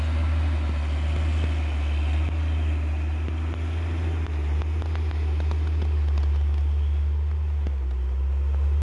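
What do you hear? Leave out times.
Heavy diesel truck engines, a loaded Hino truck among them, running with a deep steady drone as they pull uphill on a gravel road.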